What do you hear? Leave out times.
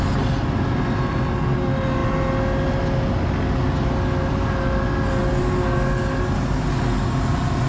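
Skid steer engine running steadily under work, with a steady whine above the engine noise that grows and fades from time to time.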